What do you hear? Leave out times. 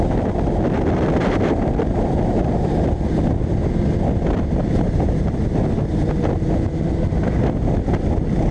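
Kawasaki ZX-6R J1's inline-four engine running at a steady cruise under heavy wind rush on the bike-mounted microphone, with a faint engine note drifting slightly in pitch.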